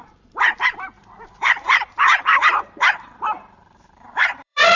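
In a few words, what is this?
dog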